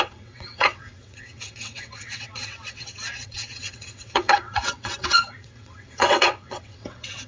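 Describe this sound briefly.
Clicks, taps and knocks as a model locomotive body is handled and pressed on a table, in several short flurries.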